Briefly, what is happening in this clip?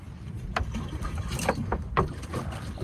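Steady low rumble of wind on the microphone.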